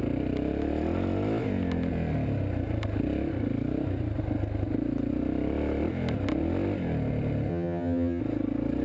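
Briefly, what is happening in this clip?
Yamaha dirt bike engine heard close up from the bike, revving up and falling back again and again as it is ridden along a rough trail, with rattling from the bike over the bumps.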